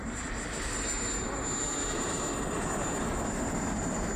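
The small gas turbine of a CARF Models Mephisto RC sport jet running in flight: a broad rushing jet noise with a steady high whine over it, growing louder about a second in and then holding.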